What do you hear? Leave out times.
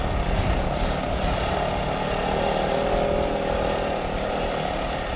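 Honda ATV engine running steadily as the quad rides along a dirt trail.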